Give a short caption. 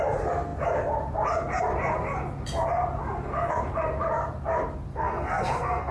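A dog giving many short, high-pitched cries in quick runs, excited at close quarters with cats.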